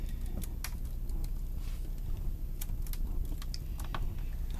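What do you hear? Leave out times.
Scattered light clicks and knocks at irregular intervals over a low rumble: handling noise from a hand-held camera being moved about by hand.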